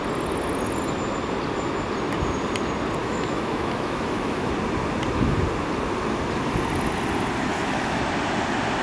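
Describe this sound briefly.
Train running along the line with a steady rumble and rolling noise.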